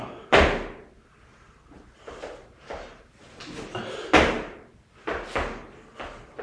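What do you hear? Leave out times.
Seated jumps off a weight bench: repeated thuds as the feet land on the gym floor and the body sits back down onto the bench.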